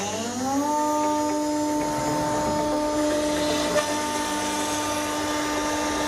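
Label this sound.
CNC router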